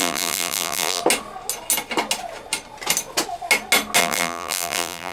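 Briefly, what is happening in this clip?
Hand hammer striking a red-hot steel rod over the horn of an anvil vise, forging the curve of a pelican hook.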